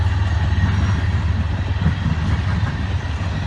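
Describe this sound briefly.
Coal train passing close by.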